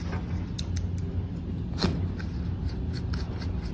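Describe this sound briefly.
Small clicks and scraping of a screwdriver turning the wire terminal screws in a plastic powerCON connector.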